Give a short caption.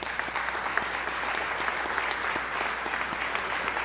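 Audience applauding in a council chamber.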